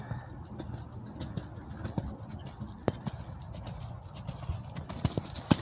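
Hoofbeats of a ridden horse on a sand arena, a run of irregular thuds and clicks that grow louder near the end as the horse passes close by.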